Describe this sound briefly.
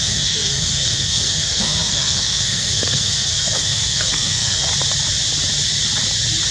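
Steady chorus of insects such as crickets or cicadas over a low rumble.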